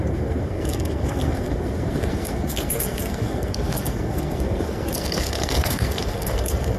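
Footsteps on a needle- and twig-strewn forest floor: scattered crackling and snapping, thickest around five and a half seconds in, over a low steady rumble.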